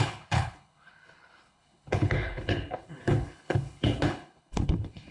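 Knocks and thuds of things being handled and set down: two sharp knocks at the start, then a quick run of clattering strikes for about three seconds.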